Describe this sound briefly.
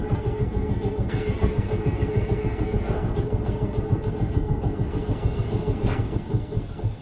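Keifuku Electric Railroad (Randen) Kitano Line car 631 running, heard from on board: a steady low rumble of motors and wheels on rail with a fast pulsing beat and a faint steady motor tone.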